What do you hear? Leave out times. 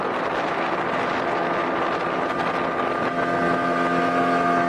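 Motorboat engine running at a steady speed, with wind buffeting the microphone.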